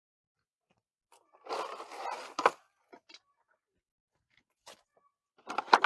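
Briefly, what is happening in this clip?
Wooden boards and yard debris being picked up and dragged off the ground, in several separate bursts of scraping, crunching and clattering with sharp knocks.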